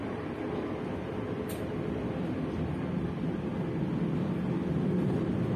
Soundscapes > Urban
Train On Board
Inside of a moving train (Hungary)